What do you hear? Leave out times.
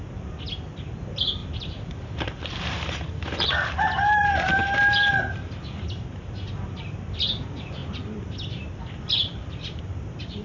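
Rural bird sounds.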